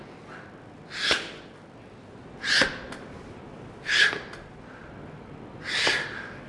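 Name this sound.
breathing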